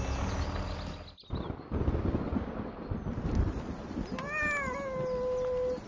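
A cat meowing once, about four seconds in: one long call that rises, dips and then holds steady for about a second, over the steady hiss of falling rain.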